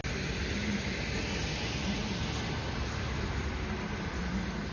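City street noise: passing traffic with a steady rumble of wind on the microphone.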